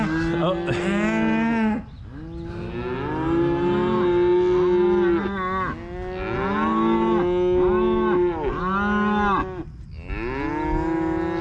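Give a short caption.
Beef cows and calves mooing over one another, one call after another, some deeper and some higher. The mother cows are calling to check on their calves after being separated for vet work.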